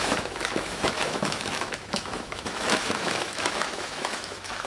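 Rustling and crinkling of a non-woven tote bag and the cardboard packages stuffed in it as they are carried and clutched, a dense run of irregular crackly scrapes.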